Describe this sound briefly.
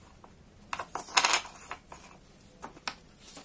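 Small parts of a disassembled fishing reel being handled and set down on a wooden tabletop.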